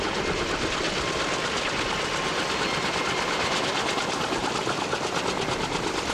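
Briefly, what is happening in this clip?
Kaman K-MAX helicopter's intermeshing twin rotors beating in a fast, continuous chop, with a steady whine underneath.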